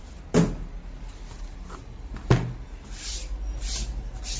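Two thumps of a cardboard product box being set down on a desk mat, about two seconds apart, followed by several short rustles as the box is handled.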